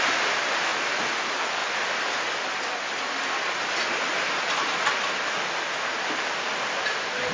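Steady rain falling, an even hiss with a few faint taps scattered through it.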